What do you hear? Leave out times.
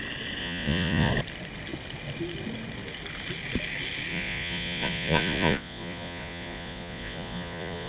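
Underwater sound of a scuba dive: a steady hiss with a few louder gurgling surges of bubbles, the diver's exhaled air rising from the regulator.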